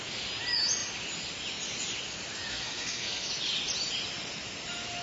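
Birds chirping with short sweeping calls over a steady outdoor hiss. About four and a half seconds in, a held keyboard note comes in and sustains beneath them.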